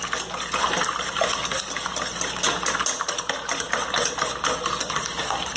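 Wire whisk beating eggs in a stainless steel bowl: a quick, continuous run of light clicks as the whisk wires strike the bowl, stopping right at the end.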